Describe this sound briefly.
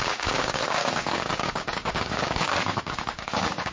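A string of firecrackers going off.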